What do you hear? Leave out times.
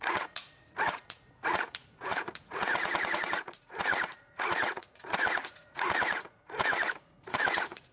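Boyi Elephant SL8 airsoft electric gun (AEG) firing plastic BBs.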